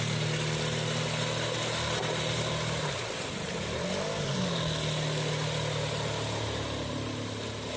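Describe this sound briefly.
Small Mercury outboard motors running at speed.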